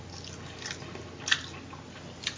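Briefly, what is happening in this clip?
Close-up wet eating sounds: irregular sharp mouth clicks, lip smacks and chewing of a sauce-soaked shrimp.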